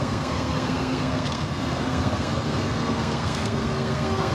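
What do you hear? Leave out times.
A column of white police motorcycles riding past at slow parade pace, their engines running together in a steady blend of engine notes.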